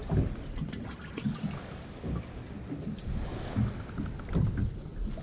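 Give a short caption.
Wind buffeting the microphone and water lapping against a small boat's hull, with scattered faint clicks from a spinning reel being wound in on a fish.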